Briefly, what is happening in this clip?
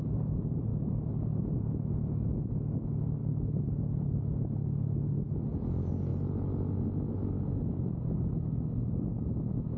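Motorcycle engine running at a steady road speed, with a low, even drone and wind noise on the microphone.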